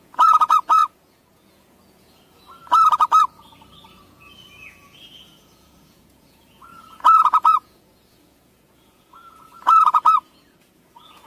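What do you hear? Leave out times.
Zebra dove (perkutut) cooing.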